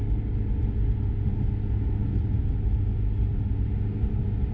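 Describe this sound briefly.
Inside the cabin of a Ford Mustang Shelby GT350R on the move: a steady low drone from its 5.2-litre flat-plane-crank V8 mixed with road rumble.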